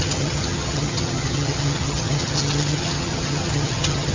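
Steady low roar of a KOSEI KY-85KL professional gas grill running, with yakitori skewers sizzling over it and a few light clicks.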